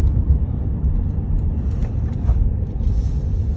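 Steady low rumble of road and engine noise heard from inside the cabin of a vehicle driving along a highway.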